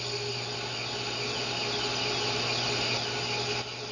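Metal lathe running while a corner rounding end mill, used as a form tool, is fed into the spinning part to cut a radius. The cut is a steady hiss over the hum of the lathe. The cutting noise drops sharply about three and a half seconds in.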